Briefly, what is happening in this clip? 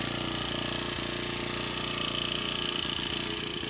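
Ironton 1800 W gasoline portable generator starting for the first time: a few clicks as its controls are worked.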